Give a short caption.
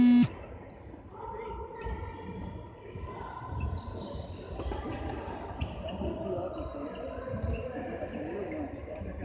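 Badminton rally in a large echoing hall: sharp racket hits on the shuttlecock and players' feet on the court, over a background of voices.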